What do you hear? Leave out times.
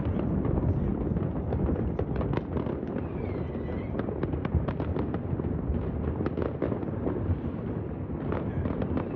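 A continuous barrage of fireworks and firecrackers going off across the city, with dense crackling and overlapping bangs. A few short whistles glide through it.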